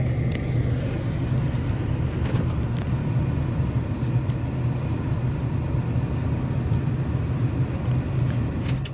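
Car driving on a gravel road: a steady low rumble of engine and tyres that dies away near the end.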